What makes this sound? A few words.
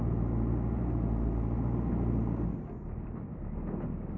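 backhoe loader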